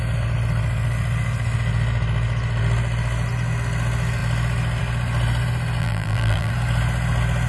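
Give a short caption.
MTZ (Belarus) tractor's diesel engine running steadily while it pulls a fertiliser spreader across the field.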